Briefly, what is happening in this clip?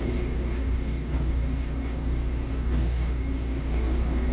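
Steady low hum with an even hiss and a faint high whine.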